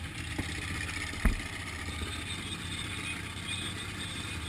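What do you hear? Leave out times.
Demolition derby car's engine running steadily with a low rumble, heard from inside the cab.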